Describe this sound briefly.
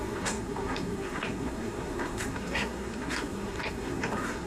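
Close-miked chewing and biting of food.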